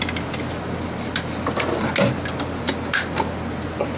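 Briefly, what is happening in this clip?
Irregular clicks, taps and knocks of plastic and metal flood-lamp parts being handled, twisted and set down on a wooden desk.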